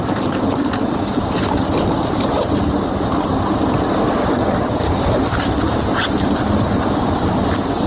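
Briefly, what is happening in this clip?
Steady outdoor background noise with scattered small clicks. After a cut it changes to a quieter open-air ambience with a few short bird chirps.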